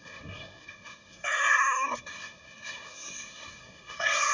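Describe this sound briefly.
Young tabby kitten meowing from inside a concrete drain.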